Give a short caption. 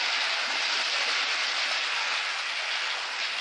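Model railway trains running on the track, wheels clattering over the rails with faint clicks.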